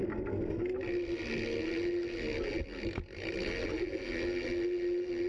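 A BMX bike rolling over a concrete skatepark: tyre rumble and a wavering whirring hum, with one sharp knock about three seconds in.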